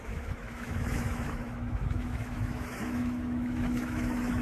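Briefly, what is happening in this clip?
Amphibious quadski's engine running at speed on the water: a steady drone that grows louder and rises slightly in pitch as the craft comes nearer. Wind rumbles on the microphone.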